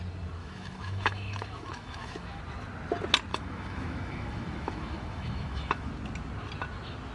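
A baby macaque handling a metal pan lid on dirt ground: a few scattered sharp taps and clinks, the loudest just before the middle, over a low steady rumble.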